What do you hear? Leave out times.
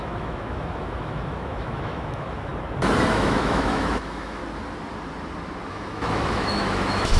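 Street traffic ambience whose level jumps up and down from shot to shot.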